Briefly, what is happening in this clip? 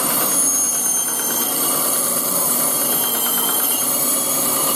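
Ryobi benchtop band saw running steadily.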